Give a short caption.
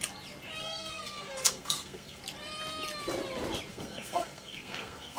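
Domestic hens clucking, a few drawn-out calls that arch in pitch, with short wet clicks and smacks from eating rice with the hands.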